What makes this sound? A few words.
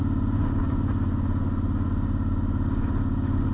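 motorcycle engine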